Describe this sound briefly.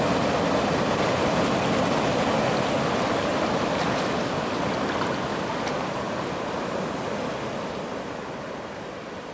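Ocean surf washing and breaking over rocks, a steady rushing of water.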